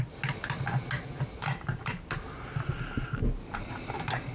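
Irregular small clicks and taps of a 35mm film cassette being worked into the film chamber of a Kodak Retina Automatic II: a fiddly fit that needs the cassette exactly flush.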